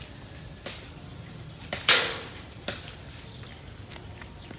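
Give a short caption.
Steady high-pitched drone of insects in the grass.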